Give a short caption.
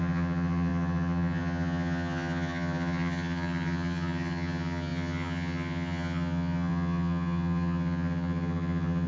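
Two-wheel walking tractor's single-cylinder diesel engine running steadily while pulling a loaded cart.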